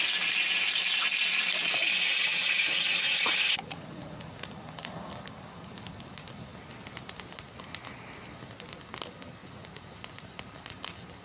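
Loud steady sizzling hiss of meat cooking on a grill, cutting off suddenly about three and a half seconds in. After that comes a wood campfire burning quietly, with scattered sharp crackles and pops.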